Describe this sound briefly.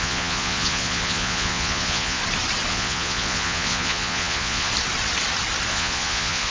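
Steady rain falling.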